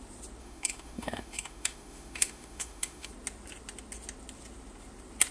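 Small, irregular clicks and ticks of a screwdriver working on the screws of a Mercedes W210 ignition switch's plastic housing, with the housing handled in the fingers; one sharper click near the end.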